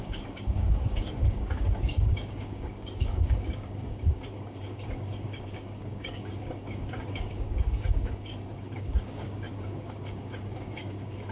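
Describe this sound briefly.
A cat licking and grooming, heard as faint, irregular wet clicks with a few soft low bumps, over a steady low hum.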